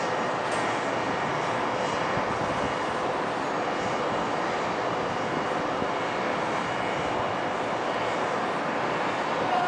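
Steady, even roar of city background noise heard from high above the street, without change or distinct events.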